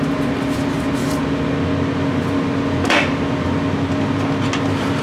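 Electric box fan running with a steady hum, and a single sharp click about two and a half seconds in.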